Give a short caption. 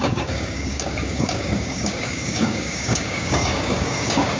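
Narrow-gauge steam locomotive running with a steady, rhythmic chuff of exhaust beats and a hiss of steam.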